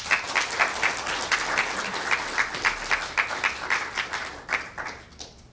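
Audience applauding. The clapping starts just after the opening, holds for several seconds, then thins out and fades away about five seconds in.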